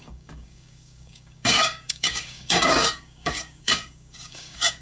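Metal slotted spatula scraping and stirring toasting breadcrumbs in a cast iron skillet: a run of short scrapes and clinks starting about one and a half seconds in.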